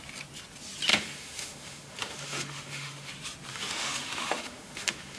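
Soft rustling of a car seat's fabric seat pad and nylon harness webbing being handled and pulled through, with scattered small ticks and one sharper rustle about a second in.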